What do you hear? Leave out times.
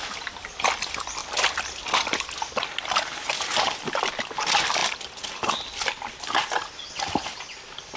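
Footsteps in rubber boots over stones and dry leaves, with plants brushing and rustling.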